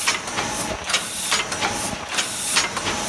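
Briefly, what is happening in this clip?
Ultrasonic-heater paper cup making machine running at about 50 cups a minute: a continuous mechanical clatter of rapid clicks and knocks over a steady hiss.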